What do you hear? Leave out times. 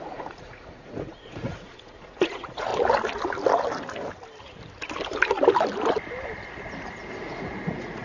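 Canoe paddling: a wooden paddle pulling through the river water.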